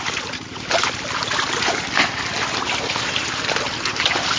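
Hands digging and groping through wet mud and shallow water among water hyacinth, giving irregular squelches and small splashes, with one sharper, louder one about two seconds in.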